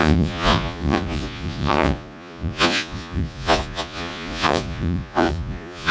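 Rocks knocking and clacking against each other as they are lifted and set in place on a stacked-stone fire ring, about ten sharp, irregular knocks.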